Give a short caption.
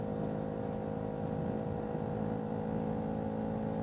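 Honda CB125R's single-cylinder four-stroke engine running through a LeoVince LV ONE Evo aftermarket exhaust while the bike is ridden.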